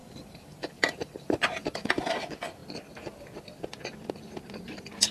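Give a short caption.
A man chewing a mouthful of grilled balut (duck embryo) close to the microphone: irregular soft mouth clicks and smacks.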